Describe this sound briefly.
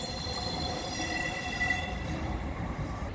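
Train wheels squealing on the rails over a low rumble.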